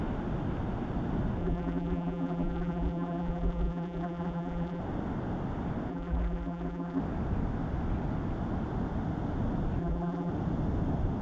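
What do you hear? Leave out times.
Steady noise of ocean surf breaking and washing up a sandy beach, mixed with wind rumbling on the microphone.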